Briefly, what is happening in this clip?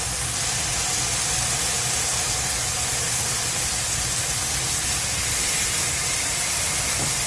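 Raw chicken breast pieces sizzling on a hot nonstick stovetop griddle as they are laid down with tongs.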